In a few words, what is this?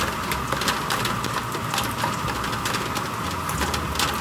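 rain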